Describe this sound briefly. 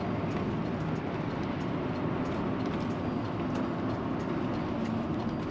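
Motorhome driving, heard from inside the cab: a steady engine drone and road rumble, with a few sharp clicks or rattles now and then.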